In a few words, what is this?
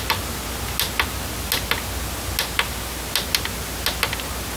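push button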